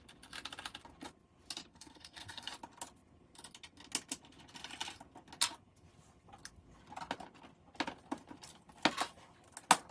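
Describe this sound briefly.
Irregular small clicks, taps and scrapes of hands and a screwdriver working on a 30-inch Apple Cinema Display's LCD panel, its metal frame and plastic parts being unscrewed and pried apart.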